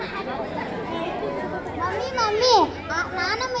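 Children's voices talking and calling out, with one high voice swooping down in pitch a little past the middle.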